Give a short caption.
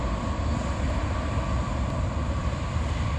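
Jet airliner's engines on the runway.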